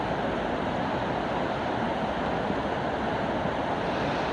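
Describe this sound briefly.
Steady rush of choppy water breaking around rocks.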